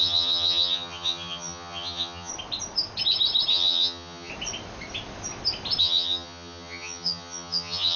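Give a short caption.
A first-year goldfinch × canary hybrid (mule) singing.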